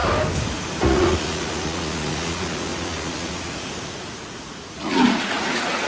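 Large hangar sliding door rumbling shut, with a brief squeal and a bump about half a second in, followed by a steady rushing noise that slowly fades. A sudden whoosh comes about four and a half seconds in.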